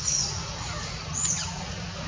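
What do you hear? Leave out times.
High-pitched animal chirps.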